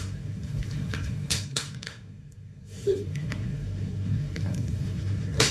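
A few scattered sharp clicks and knocks, the loudest just before the end, over a steady low hum. A brief murmur of voice comes about three seconds in.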